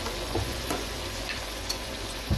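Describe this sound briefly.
Food sizzling in a hot pan while a spatula stirs and scrapes it.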